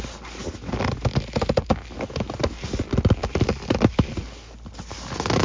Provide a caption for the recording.
Sound effects > Vehicles
Leather Car Seat Handling
Leather seat in a Jeep Wrangler Sahara. Sound of leather chair being handled, rubbed, stretched, etc.
auto, automobile, car, chair, interior, leather, seat